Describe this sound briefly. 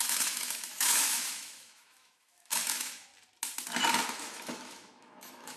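Plastic beads and marbles pouring out of clear plastic cups onto a plastic tray, clattering in about five loud spills that each die away into rattling as the beads roll and scatter.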